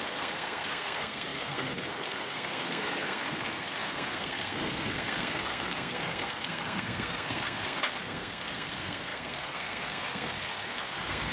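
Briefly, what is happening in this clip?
Heavy thunderstorm rain falling steadily as a dense hiss.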